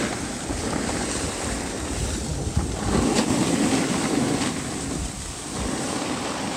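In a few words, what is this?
skis on snow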